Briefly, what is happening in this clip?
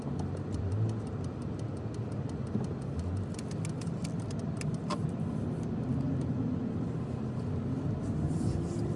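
Steady low rumble of road and engine noise inside a car being driven, with a few faint clicks here and there.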